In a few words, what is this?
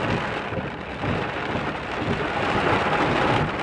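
rain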